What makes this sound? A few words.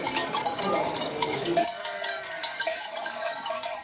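sheep bells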